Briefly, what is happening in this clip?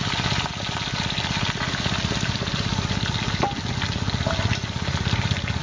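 Whole fish deep-frying in hot oil in a wok, a steady dense sizzle.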